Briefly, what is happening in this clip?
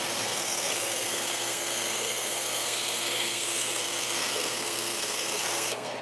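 OREE fiber laser cutting head hissing with its assist gas while cutting countersunk holes in thick steel plate.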